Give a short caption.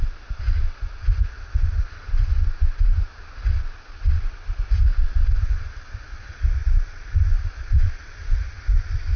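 Kayak hull sliding and scraping over snow in jerks.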